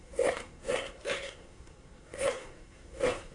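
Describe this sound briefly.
Kitchen knife finely slicing red amaranth leaves on a steel plate.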